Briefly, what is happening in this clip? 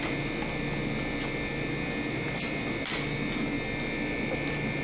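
Convenience-store room tone.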